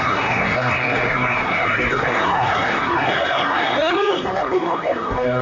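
Several vehicle sirens sounding at once, overlapping: long wails that sweep up and down, turning into faster yelps in the second half, with people's voices underneath.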